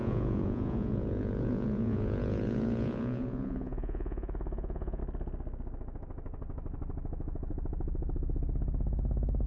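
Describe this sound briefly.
Snow bike engine revving up and down under load while riding through deep powder, its pitch rising and falling repeatedly.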